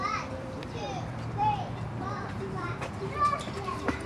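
Children playing at a playground: several short, high-pitched calls and shouts from kids' voices, no words clearly spoken.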